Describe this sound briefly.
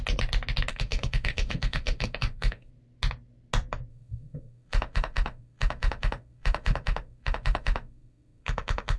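Aula F75 Pro mechanical keyboard with Leobog Reaper linear switches and PBT OEM-profile keycaps, typed on fast and continuously.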